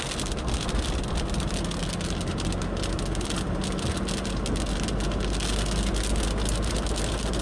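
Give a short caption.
Car driving in rain on a wet highway: a steady rush of tyres and wind over a deep engine rumble, with light pattering on top, heard from inside the car.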